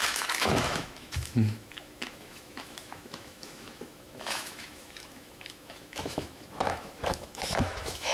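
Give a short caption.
Close-miked mouth and breath sounds from a man with his mouth burning from the Paqui One Chip Challenge chip: short puffs of breath blown out through pursed lips, scattered small mouth clicks and chewing.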